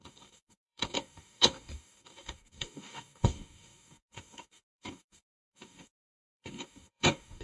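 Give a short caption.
Snap-off utility knife blade scoring a line into leather on a cutting mat: faint, irregular scratches and ticks.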